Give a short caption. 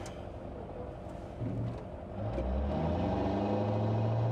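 Duramax turbo-diesel pickup engine heard from inside the cab during a truck pull. It runs at a low steady speed.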